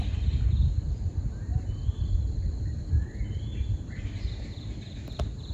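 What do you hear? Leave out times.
Outdoor ambience: an insect's high, pulsing trill runs on and off, with short bird chirps now and then.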